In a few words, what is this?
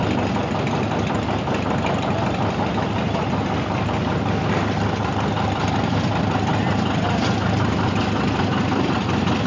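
tractor engine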